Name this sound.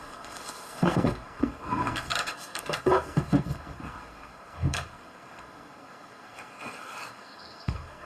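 wooden box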